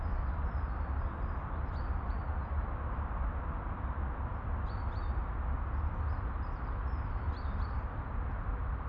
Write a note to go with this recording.
das rauschen der naheliegenden autobahn, ein pferd auf der kleinen umzäunten bauernhofkoppel, vögel im bebüsch, mittags, soundmap nrw/ sound in public spaces - social ambiences - in & outdoor nearfield recordings